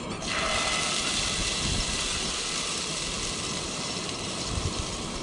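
Yellow curry paste dropped into a hot pot on a portable gas camp stove, sizzling from about half a second in and holding steady over a low rumble.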